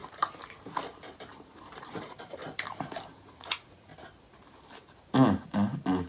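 A person biting and chewing tender barbecue ribs, close up: soft wet mouth clicks and smacks. A short hummed voice sound comes about five seconds in.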